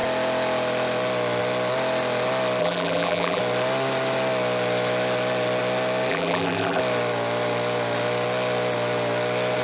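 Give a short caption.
Gas chainsaw at full throttle cutting into a cabin wall log.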